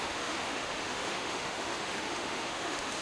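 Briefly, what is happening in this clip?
Heavy rain falling steadily on a river and the moored boats on it, a dense even hiss with a few sharper drop ticks.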